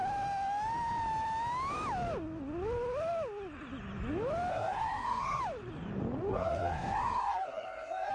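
FPV racing quadcopter's brushless motors and propellers whining, the pitch swooping up and down with the throttle and dropping low three times during dives and flips.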